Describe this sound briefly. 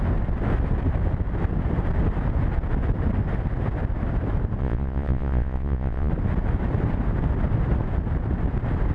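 Steady rush of wind buffeting the microphone on a motorcycle cruising at highway speed, mixed with engine and road noise, unchanging throughout.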